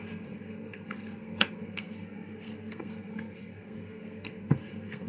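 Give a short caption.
Wooden rolling pin rolling out chapati dough on a floured surface, with a few sharp knocks and clicks at uneven intervals over a steady low hum.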